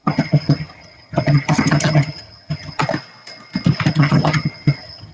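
Computer keyboard being typed on: quick runs of keystrokes in four or five short bursts with brief pauses between them.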